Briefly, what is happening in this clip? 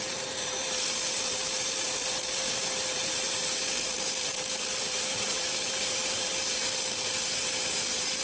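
100 W laser cleaner ablating marine organic growth off a nickel-aluminium-bronze boat propeller: a steady, even hiss with a constant tone underneath.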